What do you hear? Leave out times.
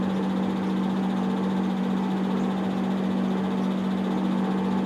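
A 70-year-old 8 mm film projector running, its motor and fan giving a steady hum with one strong low pitch.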